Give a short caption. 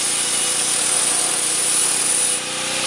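Angle grinder running against the edge of a round sheet-steel disc, grinding the rim of a chimney cap: a steady whine with a hiss over it, turned well down in the mix.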